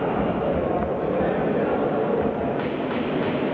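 Steady babble of crowd voices in a large sports hall, with a few faint knocks near the end.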